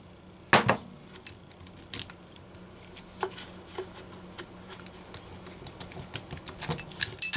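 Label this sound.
power drill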